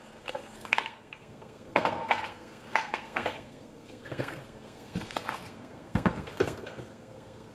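Boxes and packaging being handled and set down: scattered knocks, taps and rustles, with a louder thump about six seconds in.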